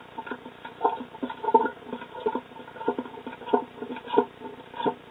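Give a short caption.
A small furry animal at the night camera making a run of small knocks, all of the same pitch.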